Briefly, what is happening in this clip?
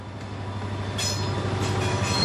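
CSX GP40-2 diesel locomotive passing close by, blowing its multi-note horn.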